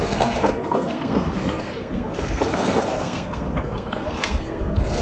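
Double-bladed paddle strokes in calm water beside an inflatable canoe: water trickling and dripping off the blades, with light splashes and lapping, under a stone arch.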